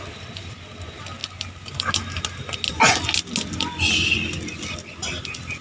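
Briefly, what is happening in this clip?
Hand-plucking feathers from a freshly killed bird.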